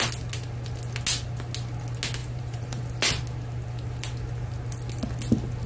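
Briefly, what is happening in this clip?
Wood fire crackling in a wood stove, with irregular sharp pops, over a steady low hum.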